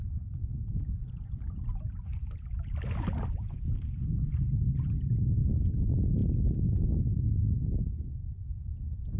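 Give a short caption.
A flats skiff being poled across shallow water: a low, surging rumble of wind and water on the microphone, with small knocks and splashes from the push pole.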